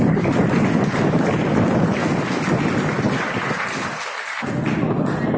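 Audience applauding: a dense patter of hand claps that starts suddenly and dies away near the end.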